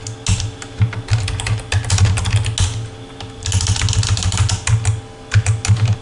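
Typing on a computer keyboard: quick runs of key clicks broken by short pauses, as a word is typed into a text box and erased.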